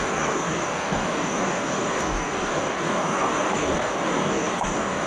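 Steady rush of a flowing river's current, with a few light clicks about four and five seconds in as stones shift underfoot on a rocky bank.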